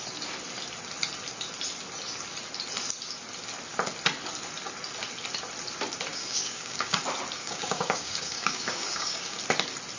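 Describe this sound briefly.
Butterflied milkfish (dinaing na bangus) frying in hot oil in a pan: a steady sizzling hiss with frequent crackling pops of spattering oil.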